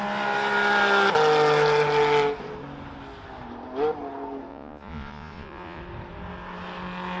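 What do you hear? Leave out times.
Cars at speed on a race circuit, their engines under hard throttle as they drive past.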